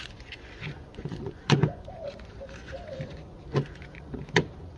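Hands working at the liftgate's gas strut and plastic pillar trim give four sharp clicks and knocks, spaced irregularly over a few seconds. A faint creak is heard between the first two.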